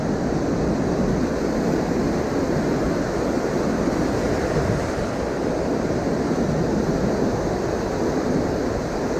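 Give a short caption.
Ocean surf breaking and washing up a sandy beach, a steady rushing wash, with wind rumbling on the microphone.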